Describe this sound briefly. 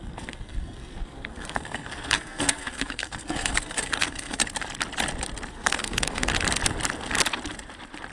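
Mountain bike riding over a rough dirt and rock trail: a constant rumble with many sharp knocks and rattles from the jolting, and wind on the microphone.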